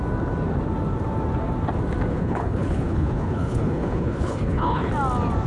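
Steady low outdoor rumble with voices of people in the background, and a short voice sound about four and a half seconds in.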